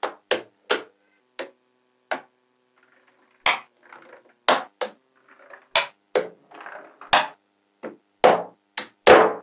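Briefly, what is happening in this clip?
Small magnetic balls clicking sharply as they snap together and onto a build made of them: irregular single clicks and short quick runs, with a few brief pauses.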